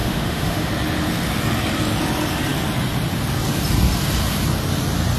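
Road traffic on a wet street: car and motorcycle engines with tyres hissing on the wet road in a steady wash of noise. One vehicle passes close about three and a half seconds in.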